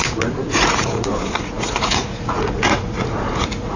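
Trading card being handled: a faint rustle of card and plastic with several sharp clicks, the clearest about two seconds in.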